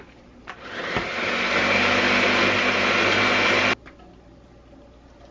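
Ninja countertop blender blending a thick spinach-banana loaf batter. After a few light clicks it spins up about half a second in, runs steadily for about three seconds, then cuts off suddenly.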